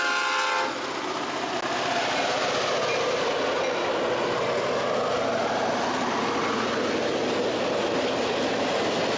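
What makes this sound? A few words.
freight train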